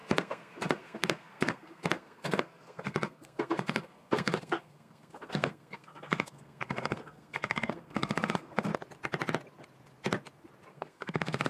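Narrow wood chisel being struck to chop out a mortise in a wooden chair rail: a series of sharp knocks, about two a second, some in quick clusters. About a second before the end, a steady hissing noise takes over.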